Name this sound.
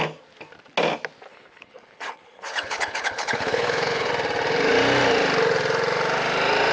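motorcycle engine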